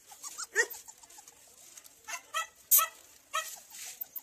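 Puppies yelping and whimpering in short, high calls, about seven of them at irregular intervals.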